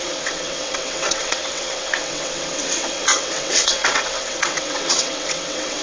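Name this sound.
food handling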